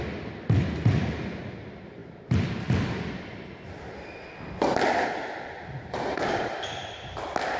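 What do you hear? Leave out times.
Squash ball being hit in a rally.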